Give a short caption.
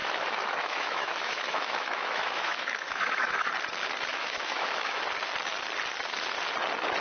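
Steady, dense rushing hiss of wind and propeller noise on the onboard camera's microphone of an FPV model plane in flight, with brief changes in tone a few times.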